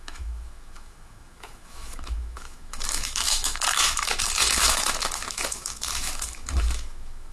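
Foil wrapper of a hockey trading-card pack being torn open and crinkled, loudest from about three seconds in for a couple of seconds, then quieter rustling as the cards are slid out.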